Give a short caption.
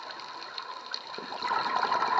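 A scuba diver breathing through a regulator underwater.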